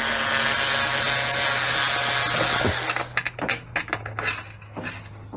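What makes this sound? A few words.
electric screwdriver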